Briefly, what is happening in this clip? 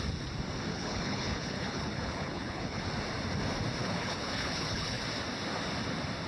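Rough sea surf breaking and foaming against large blocks of shell limestone, a continuous wash of crashing water, with wind buffeting the microphone.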